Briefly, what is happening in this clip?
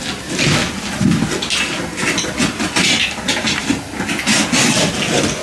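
Utility knife cutting through the tape and cardboard of a large shipping box, with irregular scraping and cardboard rustling and a few sharper strokes.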